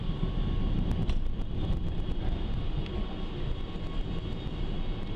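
Wengernalpbahn BDhe 4/8 electric rack-railway train heard from on board as it pulls slowly away: a steady low running rumble with a thin steady whine and a few sharp clicks.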